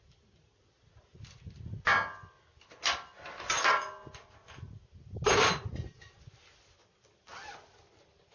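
Metal clanks and ringing clinks from a Barrett 99-1 single-shot .50 BMG rifle's bolt being worked and cartridge brass being handled between shots. Four sharp clanks come between about two and five and a half seconds in, the last the loudest, then a fainter clink about seven and a half seconds in.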